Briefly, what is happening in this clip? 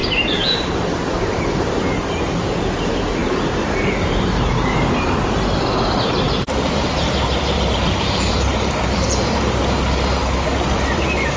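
Outdoor park ambience: a steady rushing hiss with songbirds chirping now and then, and a low hum in the background that comes and goes.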